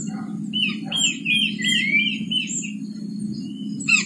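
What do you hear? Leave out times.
Horsfield's babbler (pelanduk semak) calls.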